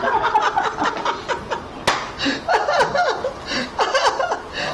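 A man laughing hard in repeated short bursts that fall in pitch, with a sharp smack about two seconds in.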